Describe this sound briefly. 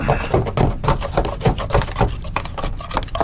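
Hand scraper scraping and picking at old, dried-up sealant along a metal roof seam.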